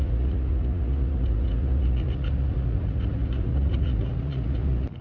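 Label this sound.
outboard motor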